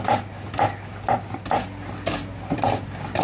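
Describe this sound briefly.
Kitchen knife slicing an onion on a wooden chopping board.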